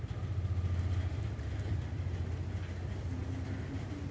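Traffic on a rain-wet street: a steady low motor rumble with a light hiss of rain and wet tyres. A faint steady engine tone joins near the end.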